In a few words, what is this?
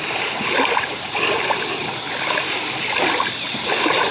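water splashing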